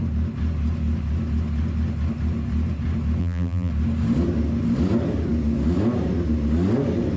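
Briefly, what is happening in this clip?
Honda CB550's air-cooled inline-four engine running on the stand after a top-end gasket replacement, warming up. It idles steadily.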